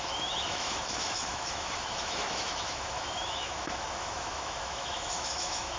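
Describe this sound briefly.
Small woodland birds calling in the background.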